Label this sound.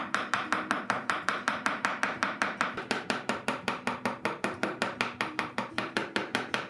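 mallet and gouge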